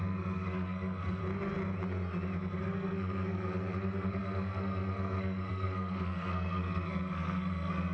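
Quadcopter drone's electric motors and propellers buzzing steadily, picked up by its onboard camera, with slight wavers in pitch as it manoeuvres.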